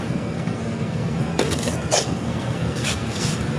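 A steady low rumble, with a few light clicks from small metal parts being handled.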